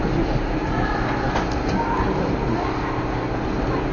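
Steady low background rumble and hiss, with a few faint clicks from keys being typed on a computer keyboard.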